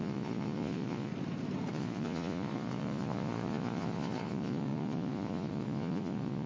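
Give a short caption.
A 7.5-inch-gauge ride-on miniature train running along the track, with a steady low drone from its locomotive and noise from the wheels on the rails.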